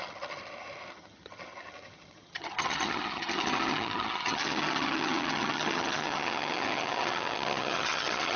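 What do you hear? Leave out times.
Golf cart's small petrol engine running at low speed.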